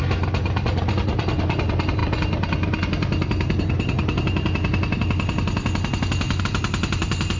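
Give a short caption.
Truck-mounted rock drill hammering into bedrock, a rapid continuous pounding, over the steady low drone of the large generator's engine.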